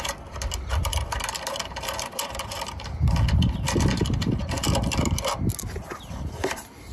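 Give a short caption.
Light clicks and scrapes of a hand working the red supply wires on the terminal block of an electric hot water element.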